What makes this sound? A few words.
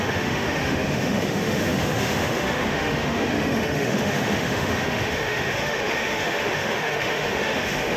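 train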